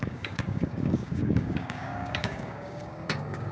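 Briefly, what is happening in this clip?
Basketball bouncing on an outdoor hard court: several sharp thuds at uneven intervals.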